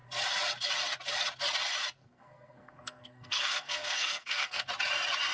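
A turning gouge taking a roughing cut on a large wooden blank spinning at 300 rpm on a Nova Neptune Max lathe: rough scraping and tearing of shavings in two spells of about two seconds each, with a short silent break between them.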